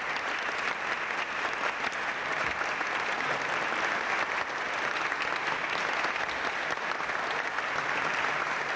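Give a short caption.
Many people applauding, a long, steady round of clapping that neither swells nor dies away.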